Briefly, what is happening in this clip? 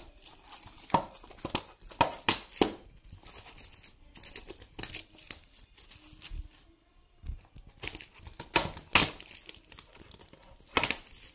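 Plastic shrink wrap being cut and peeled off a Blu-ray case, crinkling and tearing in irregular bursts.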